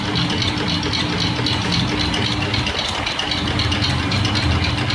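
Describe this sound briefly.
Homemade crank-and-arm mechanism driven by a small 12 V electric motor, running steadily with a fast, even rattle over a steady hum.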